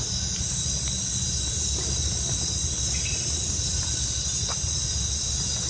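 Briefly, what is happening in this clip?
Steady high-pitched chorus of night insects such as crickets, over a low steady hum, with a few faint clicks.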